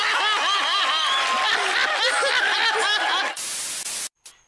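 An audience laughing and clapping, many voices at once, for about three and a half seconds. It is cut off by a short burst of TV static hiss lasting under a second, which stops suddenly.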